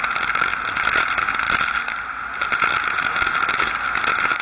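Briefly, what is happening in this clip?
Steady rush of hurricane wind and driving rain on a camera mounted outside a moving pickup truck.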